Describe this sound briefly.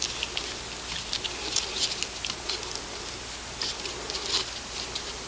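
Puppies scuffling and play-biting.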